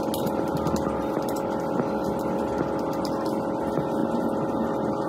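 A faint, steady hum with several held tones. Over it come scattered faint clicks of a knife touching the steel pan as it cuts through set custard jelly.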